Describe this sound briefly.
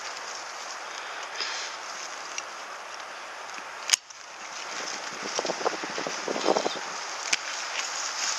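Pine branches and needles rustling and crackling as gloved hands work through a pine being trimmed, with scattered sharp snaps.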